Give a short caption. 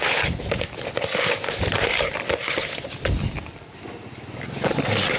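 Hands squeezing and kneading damp bran-based fishing groundbait in a plastic basin.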